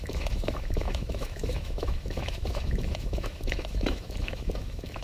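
Running footsteps on a wet path, a few steps a second with one heavier footfall about four seconds in, over steady wind and handling rumble on a moving action camera.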